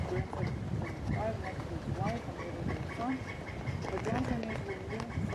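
Short animal calls come one after another over a steady high tone that pulses about four times a second.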